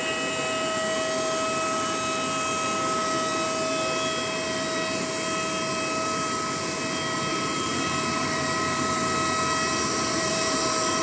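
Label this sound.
jet engine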